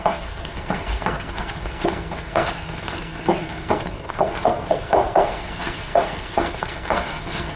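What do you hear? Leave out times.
Wooden spatula stirring and pressing thick semolina kesari in a non-stick pan: irregular scrapes and soft knocks of wood against the pan as the lumps are broken up.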